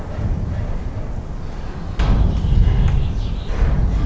Ilciukai, Lithuania, in abandoned mill
old abandoned watermill. wind plays with the collapsing roof construction
Utenos apskritis, Lietuva, April 2020